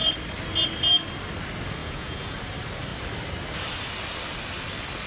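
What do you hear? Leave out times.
Heavy rain and slow road traffic, a steady wash of rain and tyre noise on wet roads.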